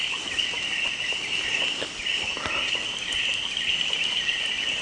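Dense night chorus of frogs calling after rain: many overlapping high-pitched chirps merging into one steady, shrill band.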